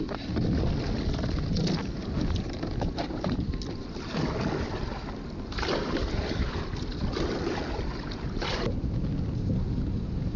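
Double-bladed kayak paddle dipping and splashing in the water, one stroke about every second and a half, over steady wind rumble on the microphone.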